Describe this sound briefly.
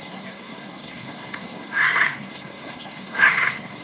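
A frog calling.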